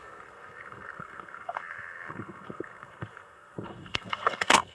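Splashing and dripping of shallow river water around a wet border collie moving close by, faint at first, with a run of sharp, louder splashes in the last second or so.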